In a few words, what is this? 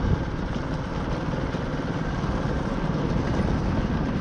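dirt bike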